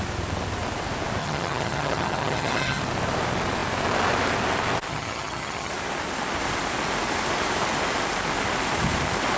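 Heavy rain falling steadily. About halfway there is a sudden break, and a similar steady rushing noise follows: floodwater of a swollen stream.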